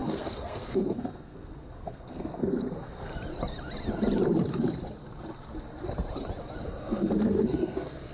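Open-sea sound aboard a small drifting boat: water lapping against the hull and wind on the microphone, coming in uneven swells every second or two.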